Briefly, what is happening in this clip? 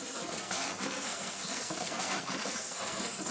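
Automatic terminal crimping machine running: a steady hiss with the mechanism clattering in an even, repeating cycle.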